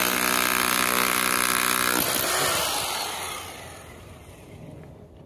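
Glority electric hammer drill with a chisel bit hammering into a concrete fence post base, its motor running steadily. About two and a half seconds in it is switched off, and the sound dies away over the next two seconds.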